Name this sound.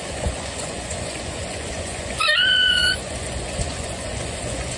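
squirrel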